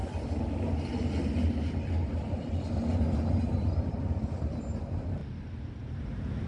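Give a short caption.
Busy street traffic: car and van engines and tyres running steadily, with V3A articulated electric trams passing close by, the level swelling and easing as vehicles go past.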